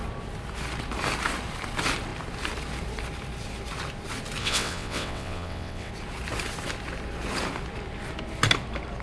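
Scattered soft knocks at uneven intervals, about one a second, over a low steady hum.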